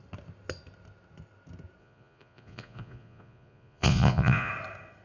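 Metal tools clicking and scraping against a nitro engine's flywheel as its nut is cranked tight with a nut driver and pliers, with a loud metallic clank about four seconds in that rings briefly.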